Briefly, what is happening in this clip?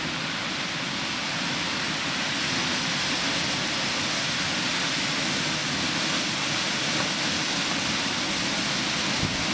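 Heavy rain pouring steadily in a severe thunderstorm, with storm wind.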